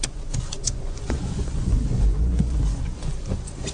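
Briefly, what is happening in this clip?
Car cabin noise while driving on a wet road: a steady low rumble of engine and tyres.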